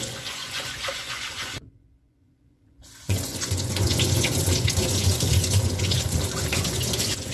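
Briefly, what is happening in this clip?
A few sharp knocks and clicks as eggs are set into a plastic egg tray.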